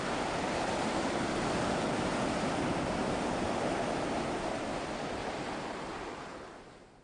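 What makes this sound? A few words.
waves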